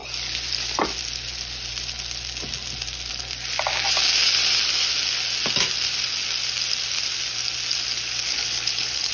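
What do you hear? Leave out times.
Food frying in oil in a MyMini small electric skillet under a glass lid: a steady sizzle with a few sharp clicks.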